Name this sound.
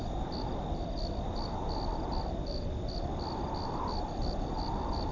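cricket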